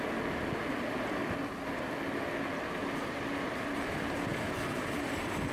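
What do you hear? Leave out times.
Riding noise from an A2B Metro electric bike on the move: a steady rush of wind and road noise.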